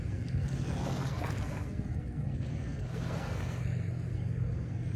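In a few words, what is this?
lake waves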